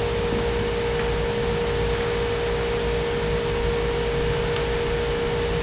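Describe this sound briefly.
A faint, steady tone held at one pitch, with a weaker tone an octave above it, over low background hiss.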